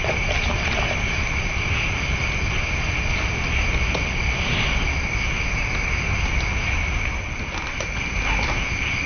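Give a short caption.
Steady, high-pitched chorus of night insects.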